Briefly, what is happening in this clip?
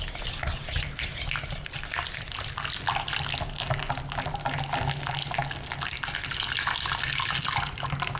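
Silicone-coated balloon whisk beating egg yolks and sugar in a glass bowl: a fast, wet swishing and clicking of the wires through the batter and against the glass.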